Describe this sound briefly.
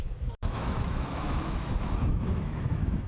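Street traffic noise: a steady rush of passing road vehicles, with low rumble from wind on the microphone.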